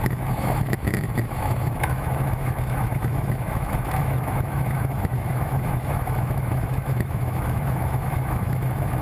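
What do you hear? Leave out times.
Steady rush of wind buffeting a bike-mounted camera's microphone on a fast downhill ride, with a constant low drone under it.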